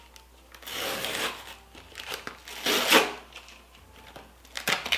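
Cardboard shipping box being torn open by hand: ripping cardboard and packing tape in a few rasping bursts, the loudest about three seconds in, with a couple of sharp clicks near the end.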